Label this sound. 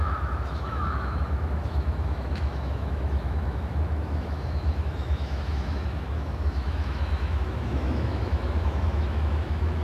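crow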